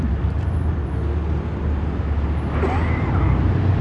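Steady low rumble of street traffic, with a faint voice about three seconds in.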